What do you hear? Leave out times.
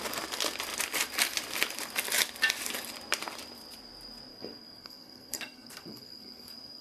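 Clear plastic bag crinkling as small shrimp are shaken out of it onto a pizza's toppings. It comes in two spells.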